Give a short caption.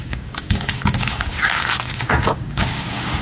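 Pages of a hardcover picture book being turned by hand: several soft rustling swishes of paper.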